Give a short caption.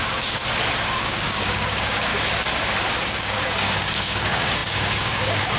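Wood fire crackling, with irregular sharp pops and faint voices now and then.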